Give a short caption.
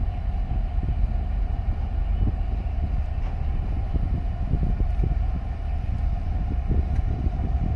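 Wind buffeting an outdoor microphone: a heavy, uneven low rumble that rises and falls in gusts, over a faint steady hum.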